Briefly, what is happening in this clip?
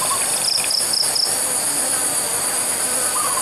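Steady high-pitched insect chorus.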